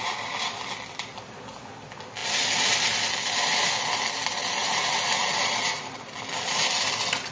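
Wooden matchsticks packed inside a plastic bottle burning: a crackling hiss of open flame. It swells louder about a quarter of the way in, dips, and flares up briefly again before easing off.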